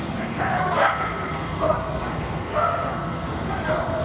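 A dog giving short, high-pitched barks, about five of them roughly a second apart.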